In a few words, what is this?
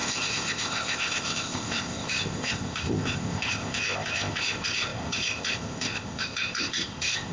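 spatula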